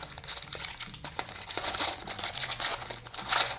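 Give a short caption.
Crinkly plastic wrapper of a small surprise packet being crumpled and pulled open by hand, giving a dense, close crackling throughout.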